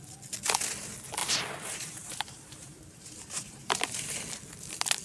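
Dry, powdery red dirt chunks crumbling in bare hands over a basin: several sharp crunches and cracks as the chunks break apart, with a brief gritty rush of falling powder about one and a half seconds in.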